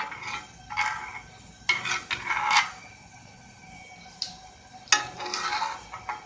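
Metal spoon scraping and stirring beaten eggs in a nonstick frying pan, in several short strokes with pauses between them.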